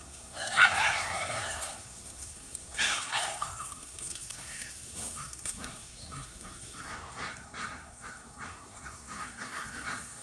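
Farmyard fowl calling: a loud call about half a second in, another about two and a half seconds in, then several quieter short calls later on.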